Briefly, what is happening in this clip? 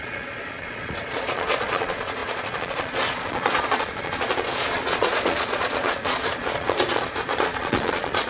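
Badger-knot shaving brush (Paladin Beehive limited edition) working shaving-soap lather on a face.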